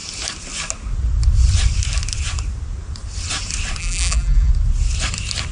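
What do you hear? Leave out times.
A low rumble with faint intermittent scraping.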